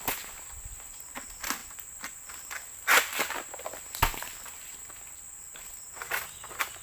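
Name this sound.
harvesting sickle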